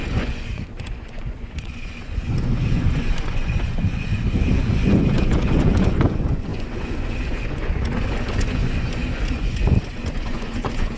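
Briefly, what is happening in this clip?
2020 Specialized Enduro S-Works mountain bike descending a rough dirt trail at speed: knobby tyres rumbling and the bike rattling over dirt and rocks, with wind rushing over the camera microphone.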